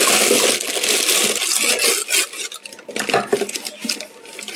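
Rummaging in a cluttered drawer: paper and plastic bags rustle and crinkle for about two seconds, then small jars and plastic bottles knock and clink against each other as they are picked out.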